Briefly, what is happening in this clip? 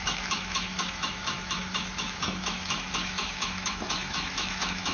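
Small puffed-snack food extruder running: a steady motor hum under a rapid, even popping as puffed corn snacks are shot out of the die.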